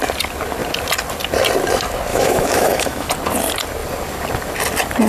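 Close-miked eating: chewing, biting into bread rolls and slurping curry and noodles from bowls, with many small wet mouth clicks. A short falling vocal murmur comes near the end.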